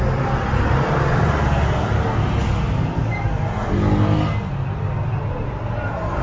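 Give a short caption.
City street ambience: road traffic running steadily alongside, with the voices of passers-by.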